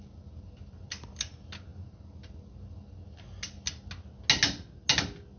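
Torque wrench ratcheting on the tie rod end nut as it is tightened to 55 foot-pounds: scattered sharp clicks, then three louder clicks about half a second apart near the end.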